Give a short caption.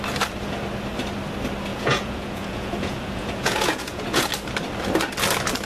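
A sheet of paper crinkling and crackling as it is pressed down over the top of a crock pot.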